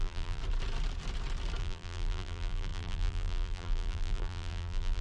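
Hail and heavy rain pelting the roof and windshield of a Kia Sorento SUV, heard from inside the cabin: a dense, unbroken patter of rapid ticks over a low rumble.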